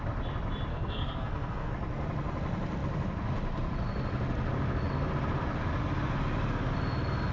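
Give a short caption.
Steady road and traffic noise heard from a motorbike riding through city traffic.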